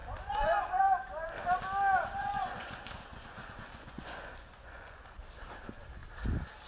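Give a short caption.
Running footsteps of a paintball player, with low thuds of feet and gear.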